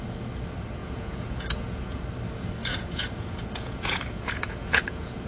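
Light clicks and taps of hard plastic 3D-printed turbine parts and a spacer being handled and pressed together into the bearing casing: a handful of scattered short clicks, the sharpest about one and a half seconds in.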